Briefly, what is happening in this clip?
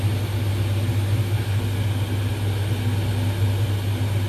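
A steady low mechanical hum at one constant pitch, unbroken throughout.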